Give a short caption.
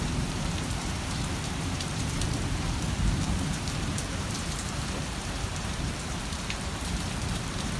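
Heavy rain falling steadily, an even hiss with scattered close drop ticks.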